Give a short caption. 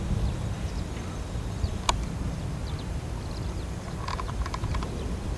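Open-field ambience: a low rumble of wind on the microphone.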